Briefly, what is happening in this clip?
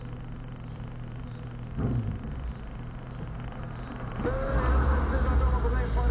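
Car engine idling steadily from inside the cabin.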